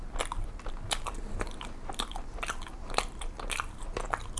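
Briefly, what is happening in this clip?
Close-miked biting and chewing of a chocolate-glazed Krispy Kreme doughnut, with many small, sharp mouth clicks scattered irregularly throughout.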